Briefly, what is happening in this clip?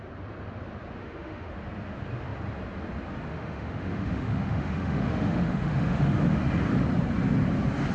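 Frontier Airlines Airbus A320-family jet landing, its engines spooled up in reverse thrust.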